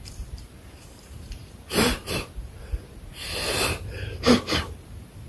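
A climber's sharp exhalations of effort: two short puffs about two seconds in, a longer breath out at about three and a half seconds, then two more short puffs.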